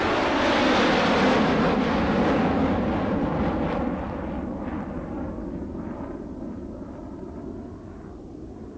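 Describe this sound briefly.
Diesel engines of the tractor and backhoe loader running as a steady low rumble.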